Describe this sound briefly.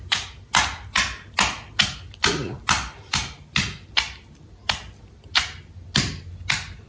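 Wooden pestle pounding raw tamarind with rock salt and turmeric in a stone mortar.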